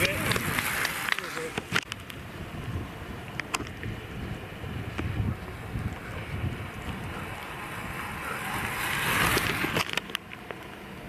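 Outdoor roadside ambience with wind on the microphone and faint voices, a rushing noise that swells near the end and cuts off, and a few sharp clicks.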